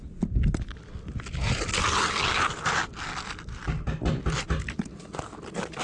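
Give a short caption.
Asphalt roof shingles scraping and crunching as they are lifted and worked by gloved hands, with a caulking gun in use and scattered sharp clicks and knocks.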